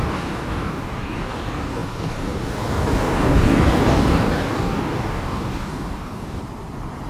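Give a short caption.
Stormy noise of crashing waves and gusting wind.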